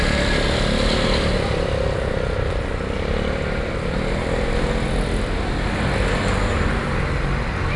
Sichuan Road, Shanghai - Small streets at night
Small streets at night, Traffic Sound, Old small streets, Narrow channel, Binaural recordings, Zoom H6+ Soundman OKM II